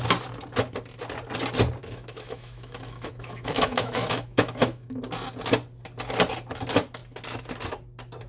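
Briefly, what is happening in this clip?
Plastic housing of an Epson XP-340 inkjet printer being worked loose and lifted off by hand: a busy run of irregular clicks, knocks and rattles of plastic on plastic.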